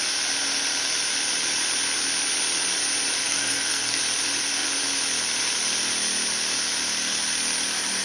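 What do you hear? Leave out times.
Dnipro-M JS-65LX electric jigsaw sawing through a 4 cm wooden board, running steadily with a high whine.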